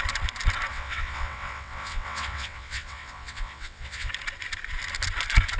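Mountain bike riding down a rocky, gravelly trail: tyres crunching over loose stones with rattling clicks from the bike. A few low thumps come over bumps, one about half a second in and another near the end.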